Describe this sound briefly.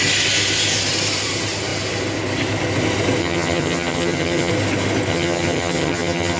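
Metal lathe running with a steel roller turning in its chuck, giving a steady motor-and-gear hum.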